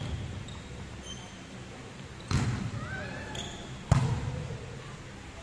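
A volleyball struck twice, about two seconds in and again about a second and a half later, each hit sharp and echoing around a large hall. Sneakers squeak briefly on the court floor between the hits.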